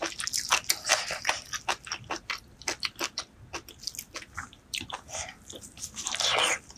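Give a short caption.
Close-miked chewing of braised pork leg and leafy greens: a dense run of irregular mouth clicks and smacks with some crunching.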